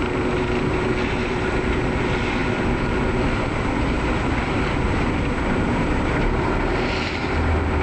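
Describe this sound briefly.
Boat engine running steadily underway, mixed with the rush of wind and water.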